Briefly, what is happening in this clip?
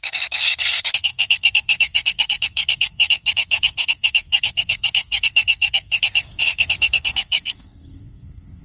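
White-throated kingfisher nestlings begging: a loud, continuous, fast-ticking buzz from the brood.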